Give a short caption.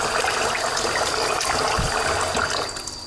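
Kitchen tap running into a metal pot of raw pork in a stainless steel sink while hands rinse and turn the meat.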